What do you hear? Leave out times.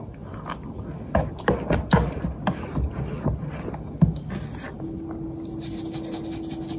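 Light taps and knocks of a seasoning container and utensil against a cooking pot as more seasoning is shaken into chili.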